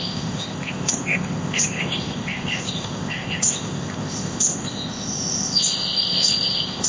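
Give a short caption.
Small birds chirping: high, short chirps and sharp chip notes scattered throughout.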